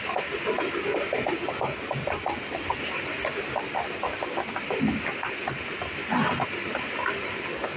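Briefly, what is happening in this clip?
Yellow silicone pop-it fidget toy being pressed.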